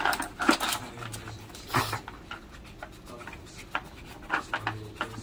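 A small dog nosing at a plastic treat-puzzle toy: irregular light clicks and taps as the plastic pieces knock and shift, with some rubbing.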